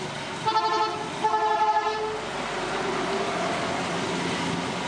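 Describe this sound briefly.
Steady background noise of street traffic.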